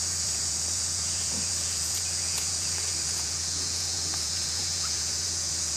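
Steady, high-pitched insect chorus, a continuous even buzz, with a few faint rustles.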